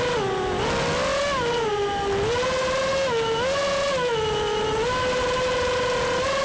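Electric motors of a radio-controlled FPV aircraft whining in flight, the pitch rising and falling with the throttle over rushing air noise.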